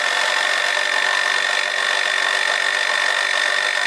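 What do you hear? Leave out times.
Milling machine spindle and end mill skimming metal off a part held in the vise: a steady high-pitched whine over a rough cutting noise.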